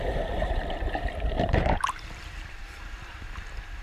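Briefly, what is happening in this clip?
Swimming-pool water splashing and gurgling, picked up by a camera at and under the water surface.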